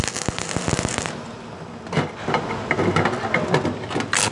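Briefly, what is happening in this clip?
Stick-welding arc on steel angle iron crackling and sputtering in several bursts, with short breaks as the arc is struck and broken.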